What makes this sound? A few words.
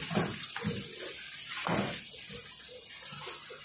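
frying pan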